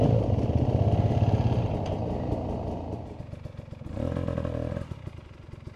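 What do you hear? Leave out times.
Enduro motorcycle engine running and revving on a steep off-road climb, the revs rising and falling.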